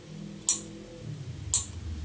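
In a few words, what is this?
cylinder head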